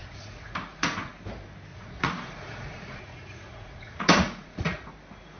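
Sharp knocks of a ball against a wooden cricket bat and the tiled floor in a small room, four in all, the loudest about four seconds in.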